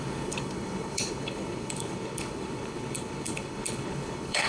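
Scattered light clicks and ticks of small screws and a metal screwdriver being handled while assembling a hobby RC car differential, with a sharper double click near the end.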